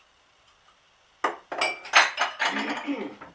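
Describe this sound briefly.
Kitchen crockery and utensils knocking and clinking.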